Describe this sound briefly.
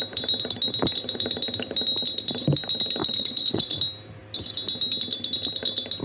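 Metal fork beating an egg in a ceramic mug.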